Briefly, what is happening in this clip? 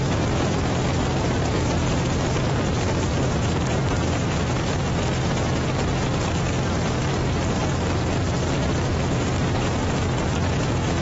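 Great Lakes biplane's piston engine and propeller running steadily in cruise flight: a loud, unchanging drone with rushing airflow over the microphone.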